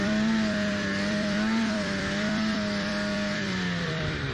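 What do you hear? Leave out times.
2004 Polaris RMK 800 snowmobile's two-stroke twin engine revving up and down repeatedly as the sled is ridden through deep powder, its pitch rising and falling with the throttle.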